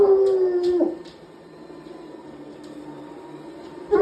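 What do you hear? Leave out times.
Hound dog howling at a running canister vacuum cleaner.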